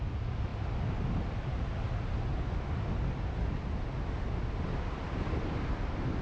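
Strong northwest wind buffeting the microphone in a steady, gusty rumble, over the hiss of rough surf breaking and washing up the beach.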